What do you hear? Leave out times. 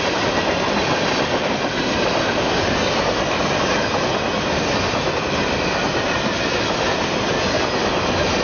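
Empty covered grain hopper cars of a freight train rolling steadily past, their wheels rumbling on the rails and clicking over the rail joints again and again.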